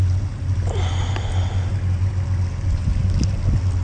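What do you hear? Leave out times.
Boat's outboard motor idling with a steady low hum.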